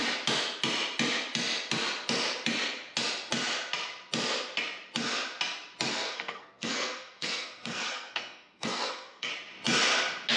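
Hammer blows driving a Moog lower ball joint down into the torch-heated bore of a steel lower control arm, seating it without a press. The strikes come about three a second, each ringing briefly, with the last couple of blows near the end heavier.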